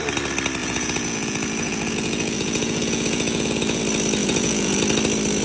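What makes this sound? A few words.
chainsaw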